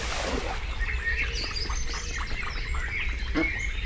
Recordings in the Garage, Malvern, Worcestershire, UK - Duck Pond
Hungry mallard greet the day, in fact 14 young ducks ready to fly with the female who nested on the roof of our summer house next to the pond.
Mix Pre 6 II with 2 x Beyer MCE 5 Lavaliers.
England, United Kingdom, August 2021